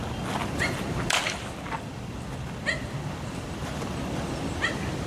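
Baseball bat hitting a pitched ball: one sharp crack about a second in, a fainter hit later. Short high chirps recur every couple of seconds.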